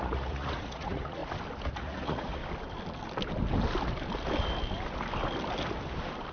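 Kayak paddle strokes splashing and swishing through choppy sea water, with wind buffeting the microphone.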